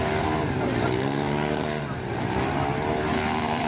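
Quad ATV engine revving hard as it spins tight doughnuts in mud, its pitch dipping and climbing back twice as the rider works the throttle.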